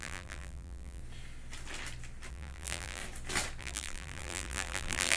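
Clear plastic mattress wrap crinkling and crackling as it is cut with scissors and pulled back, in a run of short rustles and snips, loudest about two and a half seconds in and again near the end.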